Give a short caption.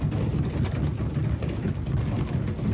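A flock of pigeons pecking seed off a concrete floor: a dense, rain-like pattering of beak taps.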